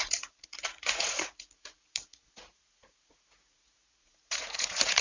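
Plastic bag of shredded cheese crinkling as it is opened and handled. Crackly rustling at the start and again near the end, with a quiet spell in between.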